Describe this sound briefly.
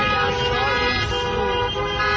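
Many car horns honking at once in a steady, overlapping chorus, with voices shouting over them.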